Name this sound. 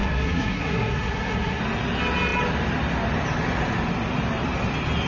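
traffic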